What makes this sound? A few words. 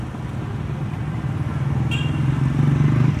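motorcycle traffic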